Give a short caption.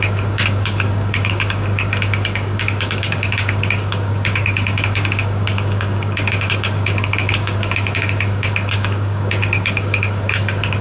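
Typing on a Voice65 mechanical keyboard with lubed Glorious Panda tactile switches, a polycarbonate plate and 1.4 mm dye-sub PBT Cherry-profile keycaps: a fast, continuous patter of keystrokes with occasional louder strokes.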